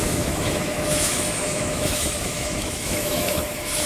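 Steady low rumble of outdoor wind noise with a faint, constant hum underneath.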